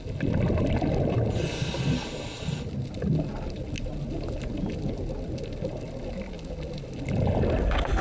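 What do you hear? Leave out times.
Muffled underwater sound of a scuba diver breathing through a regulator.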